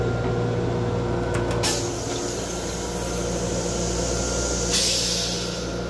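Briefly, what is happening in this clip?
Stainless-steel toilet in an M7 railcar restroom going through its flush cycle.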